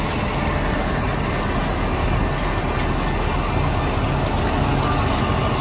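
Steady low rumble of city street traffic, with a heavy engine such as a bus running.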